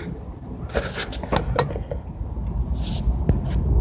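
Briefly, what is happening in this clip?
A few sharp clicks and rustles.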